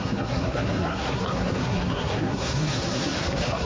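Loud, steady low rumbling noise, with a faint voice underneath.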